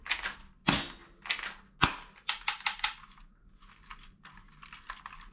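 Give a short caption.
Hard plastic toy guns clacking and clicking as gloved hands rummage through a box of them and handle a toy pistol.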